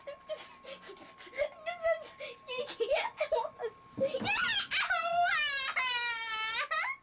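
A young boy's voice: short grunts and broken vocal sounds, then one long, high-pitched cry about five seconds in, as he tumbles headfirst out of a clothes dryer drum onto the floor.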